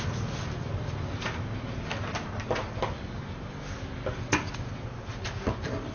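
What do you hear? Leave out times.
Paper pattern being folded and smoothed flat by hand: soft rustling with a few short sharp crackles.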